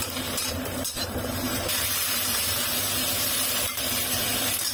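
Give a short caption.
Sliced onions sizzling in a hot wok while a spatula stirs and scrapes them against the pan.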